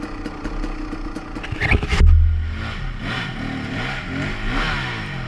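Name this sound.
dirt bike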